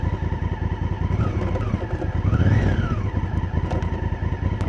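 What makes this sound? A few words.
motorcycle engine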